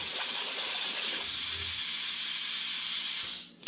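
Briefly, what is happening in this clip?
Hypertherm Powermax65 air-plasma torch cutting sheet metal on a CNC plasma table: a loud, steady hiss.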